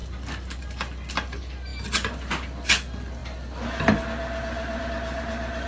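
Aji-kiri knife cutting sardine on a plastic cutting board: a scatter of light knocks and scrapes of the blade on the board, the sharpest just after four seconds in as the knife is put down. From about four seconds in a steady hum at a constant pitch sets in underneath.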